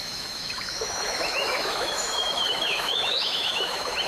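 Tropical forest ambience: a steady high insect drone, joined about one and a half seconds in by many short, quick chirping calls.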